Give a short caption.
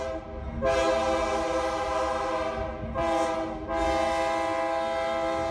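A BNSF GE C44-9W diesel locomotive's multi-chime air horn blows the grade-crossing signal: two long blasts, a short one and a long one.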